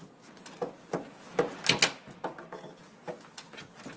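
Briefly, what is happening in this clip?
Fir tabletop of an old kitchen table being worked loose from its base and lifted: scattered sharp wooden knocks and cracks.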